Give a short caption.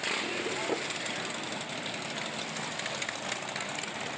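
Several cruiser motorcycles riding slowly past at low revs, their engines running together in a loud, steady din.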